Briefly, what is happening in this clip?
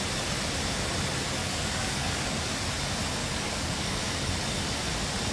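Steady jet-engine drone in the cargo hold of a C-17 Globemaster III, with a low rumble and a steady whine.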